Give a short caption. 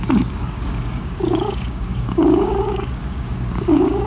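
Domestic cat purring close up while being stroked.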